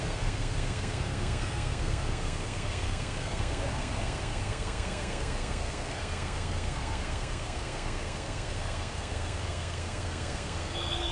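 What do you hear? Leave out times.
Floodwater rushing down a street as a steady, loud wash of noise, with vehicle horns tooting briefly several times.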